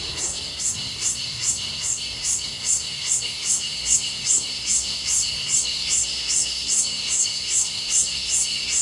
Hot weather, Cicadas sound, Bird calls, Dogs barking
Zoom H2n MS+XY
Puli Township, Nantou County, Taiwan